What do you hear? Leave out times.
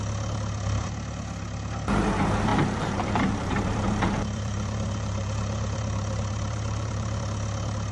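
A vehicle engine idling steadily at a low pitch.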